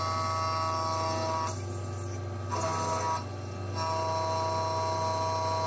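CNC mill face-milling flat bar stock under flood coolant, with a steady high-pitched whine of cutter chatter. The whine drops out twice for under a second, about one and a half and three and a half seconds in. The operator puts the chatter down to the cutter sitting in a non-rigid tool holder rather than a collet holder.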